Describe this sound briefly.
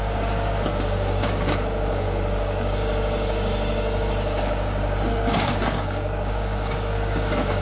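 Komatsu PC75 mini excavator's diesel engine running steadily, with a few short sharp knocks from the machine at work.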